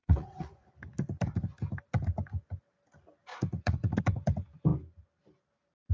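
Typing on a computer keyboard: two quick runs of keystrokes, a pause of under a second between them, as a short word is typed into each of two fields.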